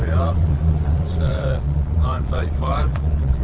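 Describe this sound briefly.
Steady low rumble of a moving coach, engine and road noise heard from inside the passenger cabin.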